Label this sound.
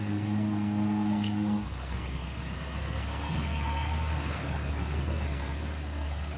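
siren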